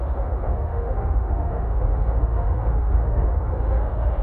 Steinbach-Grosspertholz Bruderndorf - freight train with OEBB 399 steam locomotive (Uher Report, 1981)